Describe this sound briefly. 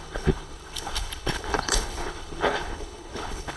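Footsteps crunching on a dirt lane.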